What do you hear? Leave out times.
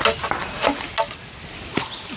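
Scattered sharp knocks and clatters of a bamboo tube and a wooden stick being handled, irregular and well apart. Under them runs a steady, high-pitched insect drone.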